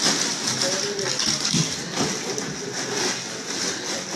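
An inflated plastic shopping bag crinkling and crackling as a puppy pushes and bites at it.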